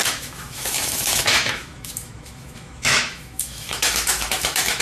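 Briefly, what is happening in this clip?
A deck of tarot cards being handled and shuffled.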